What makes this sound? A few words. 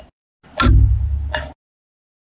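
clicks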